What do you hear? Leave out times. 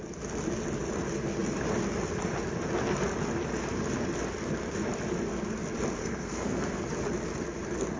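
Steady rushing wind and low rolling rumble from a track bicycle ridden at racing speed in a points race.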